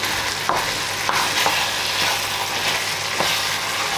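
Minced-meat sauce sizzling steadily in a frying pan while it is stirred with a wooden spoon, with four short sharp knocks of the spoon against the pan.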